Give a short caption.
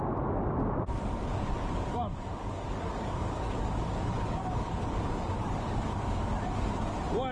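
River water rushing down a small rock cascade as a steady noise.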